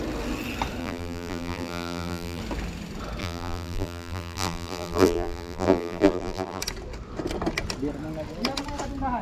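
Steady rush of wind and tyre noise from a mountain bike rolling along a concrete road. From about four and a half seconds in, other riders' voices call out in short bursts, with sharp clicks among them.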